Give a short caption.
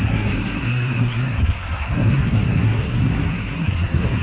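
Low outdoor rumbling.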